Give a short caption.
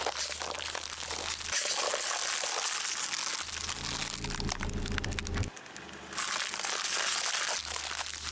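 Thin plastic cups crackling and crunching as a car tyre rolls over and flattens them, loudest in two long stretches, over a steady low rumble from the car.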